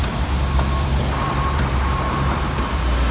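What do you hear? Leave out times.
Heavy diesel engines of a pile-driving crane and its Ingersoll Rand air compressor running with a steady low rumble.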